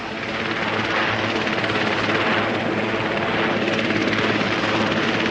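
Large helicopter lifting off and passing overhead: loud, steady rotor and turbine noise with a rapid, even rotor beat, swelling slightly.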